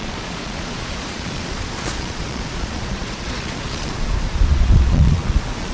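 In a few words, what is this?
wind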